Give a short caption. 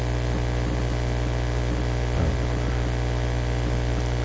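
Steady electrical mains hum and buzz on the recording, with many layered tones.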